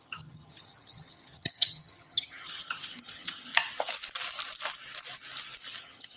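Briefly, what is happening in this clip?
Banana rolls shallow-frying in hot oil in a pan: a steady sizzle full of small crackles and pops.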